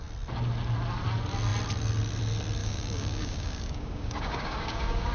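Electric bike's 500-watt geared rear hub motor whining under power while riding, over wind rumble on the microphone. Near the end the whine climbs in pitch as the bike gains speed. It is noisier than some motors.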